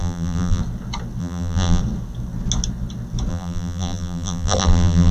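Screwdriver working screws inside a desktop PC's metal case: scattered light clicks and ticks, with a sharper click near the end, over a steady low hum.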